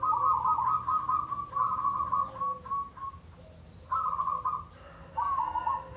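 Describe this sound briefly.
Local zebra dove (perkutut) singing in short cooing phrases.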